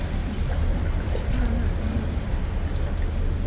The Stade, Folkestone, Regno Unito - GG FolkestoneFishMarket-190524-h15